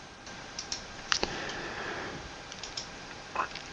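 Several faint computer mouse clicks, spaced out in the near silence.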